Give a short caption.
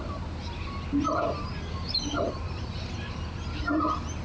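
Outdoor birdsong.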